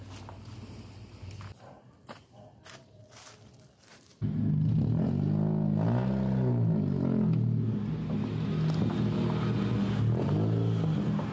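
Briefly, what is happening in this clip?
Car engine running.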